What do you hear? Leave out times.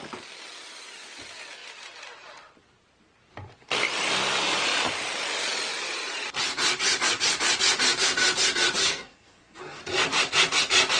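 A drill briefly boring through plywood.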